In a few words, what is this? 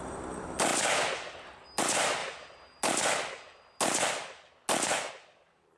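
rifle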